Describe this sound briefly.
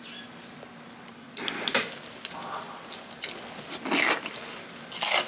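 Crunchy chewing of raw cucumber dressed in sauce.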